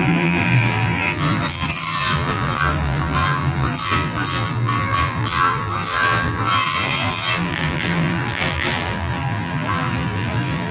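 Steel spoon scraping and rubbing across a flat iron tawa griddle in repeated short strokes, spreading oil over it, with a few sharp clinks of the spoon against the pan near the end.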